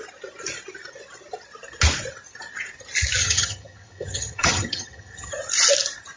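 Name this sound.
stream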